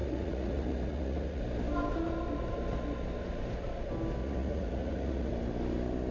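BMW R 1250 GS Adventure's boxer-twin engine running steadily at cruising speed, mixed with wind and road noise on the bike-mounted camera microphone. Near the end the engine pitch starts to rise as the bike picks up speed.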